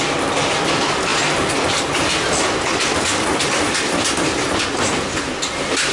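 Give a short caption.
Ohmi Railway 800 series electric train car (MoHa 1809) running, heard from inside the car: a steady running hum with wheels clicking over rail joints.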